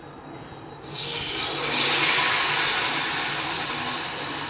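Hot oil in a kadai sizzling as a maida-batter-coated ball is dropped in to deep-fry. The hiss starts suddenly about a second in, swells, then slowly fades.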